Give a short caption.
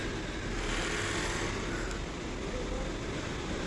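Steady low rumble and hiss with faint voices murmuring in the background.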